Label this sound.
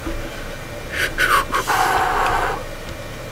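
computer mouse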